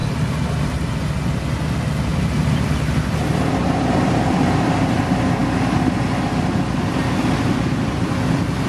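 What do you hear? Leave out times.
Diesel engine of heavy road-building machinery running steadily.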